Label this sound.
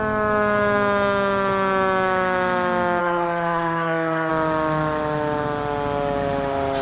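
fire engine siren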